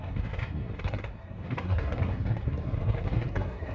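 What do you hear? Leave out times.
Fireworks firing in a dense barrage from the Taipei 101 skyscraper: a continuous low rumble of overlapping bangs and crackles.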